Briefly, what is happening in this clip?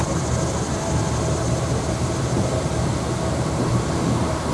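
ALCO diesel road-switcher locomotive's engine running steadily as it pulls slowly across a steel truss bridge, heard from a distance as a low, even drone.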